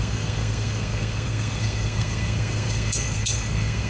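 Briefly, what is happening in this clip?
A steady low hum with three short, sharp, high-pitched squeaks.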